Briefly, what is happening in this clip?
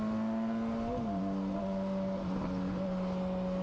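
MV Agusta F4's inline-four engine running at a steady freeway cruise, its note dropping in pitch at a couple of gear changes.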